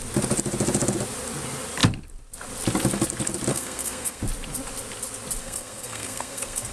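Honeybee colony buzzing steadily as bees are bumped out of one hive box into an open hive below, with a single sharp knock about one and a half seconds in.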